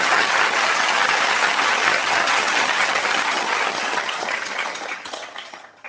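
Crowd applause, a dense steady clapping that fades out over the last second or so.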